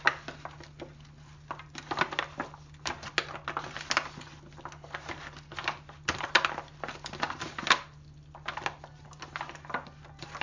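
Hands mixing raw chicken drumsticks with seasoning in a disposable aluminium foil pan: irregular crinkling and rattling of the thin foil as the pieces are turned and pressed, in clusters of quick crackles.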